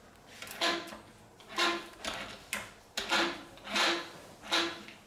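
Workshop tool work on an engine: about seven short, sharp mechanical strokes, roughly one a second, each with a faint metallic ring.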